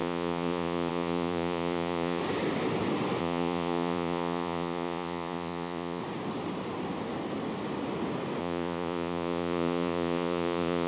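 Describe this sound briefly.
Ocean surf breaking and washing up a sandy beach: a steady rush of water that swells and eases slightly as the waves come in.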